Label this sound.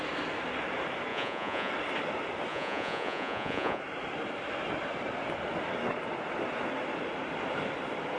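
freight train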